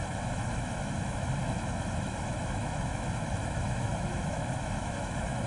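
Steady, even background hiss with no speech, unchanging throughout.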